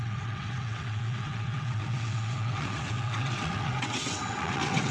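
Pakistan Railways GEU-40 diesel-electric locomotive approaching and passing close by: a steady low diesel engine drone, with rushing wheel-on-rail noise building and clattering as it goes past about four seconds in.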